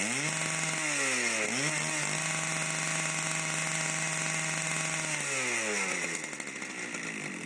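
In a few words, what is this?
cut-off saw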